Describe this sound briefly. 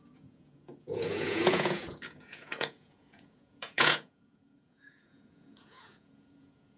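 Industrial sewing machine stitching in a zipper in short runs.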